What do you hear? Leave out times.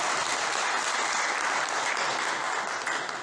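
Audience clapping.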